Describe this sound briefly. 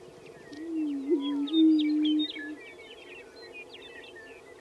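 Greater prairie chicken booming on its lek.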